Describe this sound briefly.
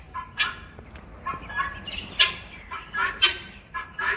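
Domestic fowl calling.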